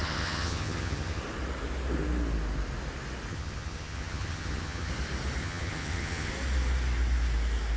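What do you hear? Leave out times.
Road traffic passing on a wet, slushy road.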